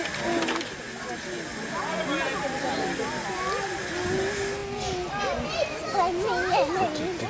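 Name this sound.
steam locomotive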